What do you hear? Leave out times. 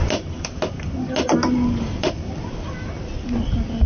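Scattered light clicks and knocks of a plastic power-adapter brick and its cable being handled and set down on a tabletop while the mains plug is pushed in.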